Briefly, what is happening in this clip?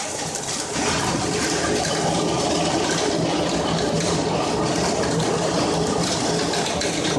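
Hail falling thick and fast in a hailstorm.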